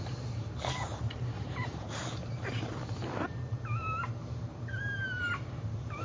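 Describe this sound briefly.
Boxer bitch in labour whining: a run of short whines that rise and fall.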